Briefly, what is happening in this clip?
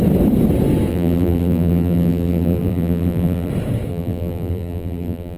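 Nissan Navara D22 4x4 driving slowly along a dirt bush track, heard from an externally mounted camera.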